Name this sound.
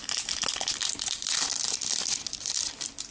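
foil wrapper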